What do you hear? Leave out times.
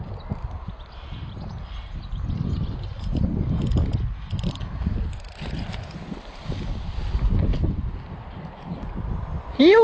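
Wind buffeting the microphone in a low, gusting rumble that rises and falls.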